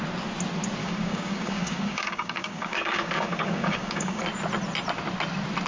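Irregular sharp clicks and crackles, thickest from about two seconds in, over a steady low hum. They are the footsteps and handling noise of someone walking a wet grassy path with a handheld camera.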